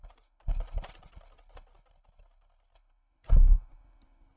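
Computer keyboard keys being pressed in a quick cluster of clicks, then a single louder thump about three and a half seconds in.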